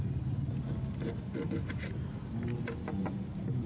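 A kitchen knife cutting through a lime on paper over a tabletop: a few short scrapes and sharp taps as the blade goes through and meets the table, over a steady low hum.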